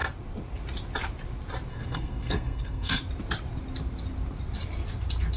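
Small metal clicks and taps of a cap bolt, lock washer and flat washer being fed through a cable lug into the B- terminal of a battery management board by hand, with one sharper click about two and a half seconds in.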